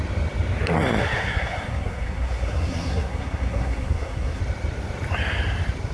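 Outdoor street noise: a steady low rumble of wind on the microphone and road traffic, with a falling rush of noise, like a vehicle going past, about a second in, and a shorter burst near the end.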